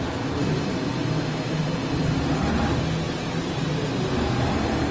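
Doosan DNM-400 vertical machining center with its Y-axis being jogged: a steady machine hum and whir of the axis drive as the telescoping steel way covers slide.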